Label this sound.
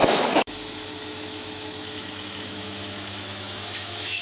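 lawn mower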